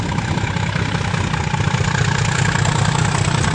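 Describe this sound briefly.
Diesel locomotive engine running as the Y-class locomotive hauls its train past.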